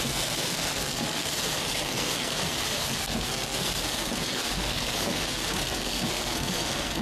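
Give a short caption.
Heavy thunderstorm rain. It is first heard from a moving car, with a low road rumble under the rain.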